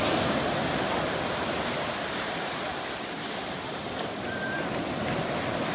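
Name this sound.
ocean surf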